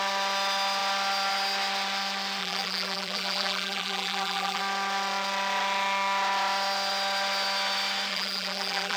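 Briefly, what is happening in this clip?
CNC router spindle running steadily with a high whine as its cutter routes a slot through MDF.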